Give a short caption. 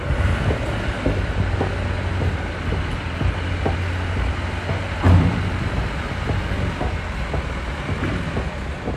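Steady low rumble of outdoor city background noise, with a few short knocks along the way.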